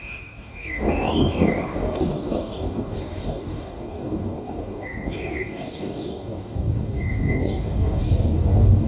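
Birds chirping over a rushing noise that sets in suddenly about a second in, with a low rumble swelling near the end.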